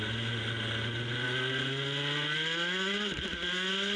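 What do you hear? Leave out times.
Racing motorcycle engine heard from onboard.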